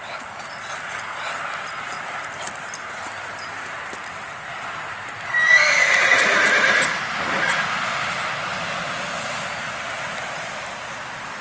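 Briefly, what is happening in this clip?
Soft hoofbeats of a horse loping on arena sand.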